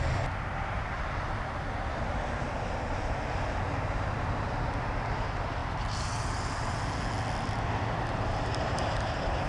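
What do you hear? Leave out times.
Steady road traffic noise from passing cars, with wind on the microphone. A thin, higher hiss comes and goes several times.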